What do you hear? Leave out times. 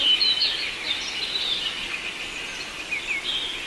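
Small birds chirping and twittering throughout.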